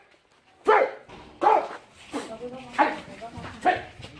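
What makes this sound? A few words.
barking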